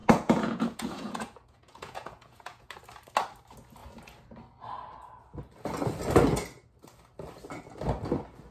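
Handling noise of hair being brushed and slicked back: irregular brush-stroke rustles and small knocks of tools being handled, with a louder rustle and bump about six seconds in.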